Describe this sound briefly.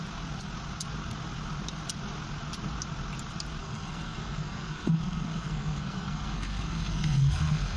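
A steady low background rumble that swells and fades several times, with a scattered handful of small sharp clicks and taps from a pry tool and plastic phone parts being handled.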